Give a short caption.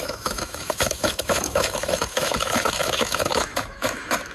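A wire balloon whisk beating eggs and sugar in a plastic mixing bowl: a fast, uneven clatter of the wires striking the bowl's sides.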